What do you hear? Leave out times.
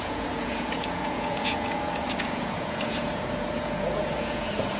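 A few light clicks and taps from handling a rattan patio chair's frame during assembly, spaced irregularly over a steady background hum.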